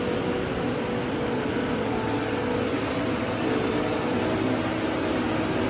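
Self-propelled feed mixer wagon running with a steady mechanical hum as it drives along and discharges feed from its side chute.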